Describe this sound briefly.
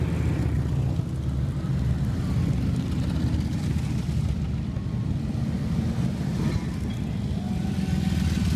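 A steady procession of heavy cruiser and touring motorcycles passing one after another, their engines forming a loud, unbroken low drone, with individual bikes' engine notes swelling and fading as they go by.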